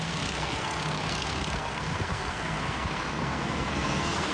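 Go-kart engines running out on the track, heard from trackside as a steady engine drone.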